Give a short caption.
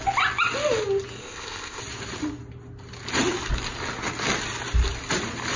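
Brown paper bag crinkling and rustling in short crackly bursts as it is swung through the air and dragged over carpet, with dull thumps now and then. Brief vocal calls and glides come in between.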